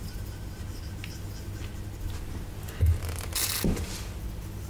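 Bench handling noise over a low steady hum: a dull knock about three seconds in, a short hiss, then a second knock.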